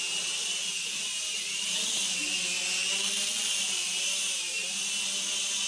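MakeTheOne M2 (Mould King Super-F) mini quadcopter in flight, its small motors and propellers giving a steady high-pitched whine that wavers a little in pitch as it manoeuvres.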